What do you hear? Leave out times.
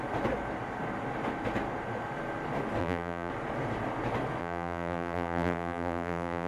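Odakyu 9000 series electric train running between stations, heard from inside the car: a steady rumble of wheels on rail with repeated rail-joint clicks, and faint steady tones over it.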